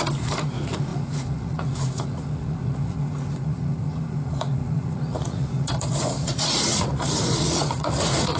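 Paper being shifted on a Fiskars sliding paper trimmer with small taps, then the trimmer's blade drawn along the rail once about six and a half seconds in, a brief cut through the photo paper on board.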